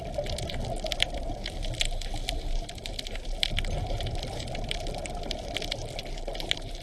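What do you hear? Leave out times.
Muffled underwater sound of a scuba diver's regulator and exhaled bubbles, a continuous gurgling rush, with a steady crackle of small clicks over it.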